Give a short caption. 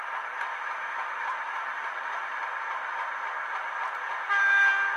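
Sound decoder in a Hornby Class 31 model locomotive, playing Legomanbiffo's Class 31 diesel engine sound through a small bass-enhanced speaker.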